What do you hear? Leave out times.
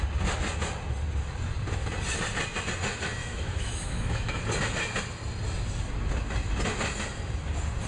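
Union Pacific intermodal freight train's double-stack container well cars and trailer-carrying flatcars rolling past: a heavy low rumble with repeated clickety-clack of wheels over rail joints.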